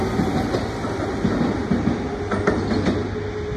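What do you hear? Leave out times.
Kintetsu 22600 series Ace and 22000 series ACE limited express train running away along the track, its hum and wheel noise fading as it pulls into the distance.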